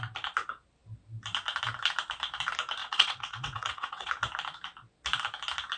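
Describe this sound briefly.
Typing on an Archon RE:AL Platinum FX mechanical keyboard with stock, factory-lubed Durock Lavender linear switches on an aluminium plate.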